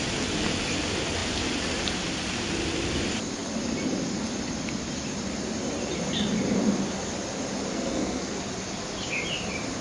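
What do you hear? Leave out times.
Steady rain hiss with short bird chirps breaking through a few times.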